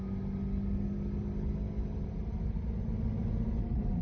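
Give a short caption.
A car engine accelerating hard through the gears, heard from inside the cabin over road and wind noise.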